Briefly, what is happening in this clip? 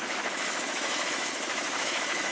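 Kamov Ka-27 Helix helicopter hovering close by.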